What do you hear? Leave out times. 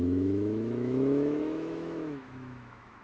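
Car engine running steadily.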